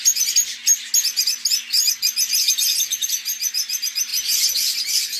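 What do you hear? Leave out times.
Many small cage birds chirping and twittering in a rapid, continuous chatter, over a faint steady hum.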